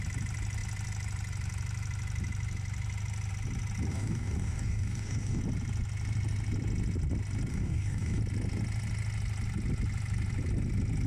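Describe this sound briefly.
1978 Honda CM185 Twin Star's small parallel-twin engine idling steadily.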